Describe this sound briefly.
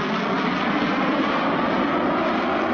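USAF F-35A's single Pratt & Whitney F135 afterburning turbofan at high power in afterburner, a loud, steady jet rumble.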